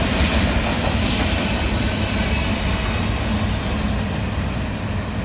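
Freight train of covered hopper cars rolling past, steel wheels running on the rails. The end of the train goes by, and the sound slowly fades as it pulls away, its hiss dying off over the last couple of seconds.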